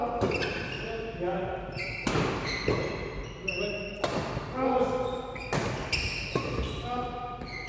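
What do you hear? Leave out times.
Badminton doubles rally: a string of sharp racket-on-shuttlecock strikes and footfalls, mixed with short high shoe squeaks on the court floor, echoing in a large sports hall.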